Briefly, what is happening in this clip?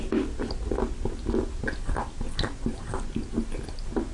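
Close-miked chewing of moist edible clay (the variety called Anonim).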